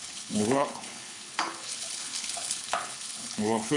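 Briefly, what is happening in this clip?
Sliced onions sizzling in olive oil in a stainless steel frying pan over high heat, stirred with a wooden spoon, with a few sharp clicks standing out.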